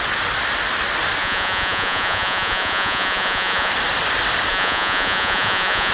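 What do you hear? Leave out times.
Floodwater pouring over a curved concrete dam spillway and churning in the whitewater below: a steady rushing noise that grows gradually louder.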